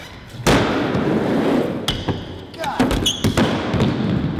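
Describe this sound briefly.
A prototype carbon-fiber rod skateboard on a wooden ramp.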